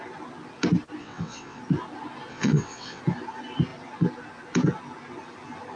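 Sharp clicks at a computer, about ten of them at irregular intervals, some in quick pairs, as a screen share is being set up.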